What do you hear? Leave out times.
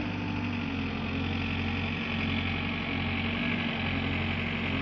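Case 851EX backhoe loader's diesel engine running steadily as it digs and loads soil.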